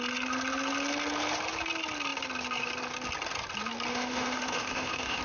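A child's voice imitating a vehicle engine, a buzzing, rasping "brrrr" on one steady pitch. It is held for about three seconds, breaks off for a short breath, then goes on again.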